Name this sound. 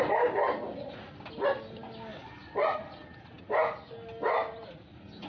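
dog, rooster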